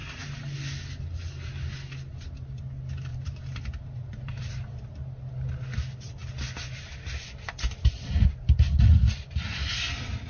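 A sheet of paper being folded by hand: soft rustling and sliding of the paper, with a few dull thumps about seven to nine seconds in as the fold is pressed flat against the table.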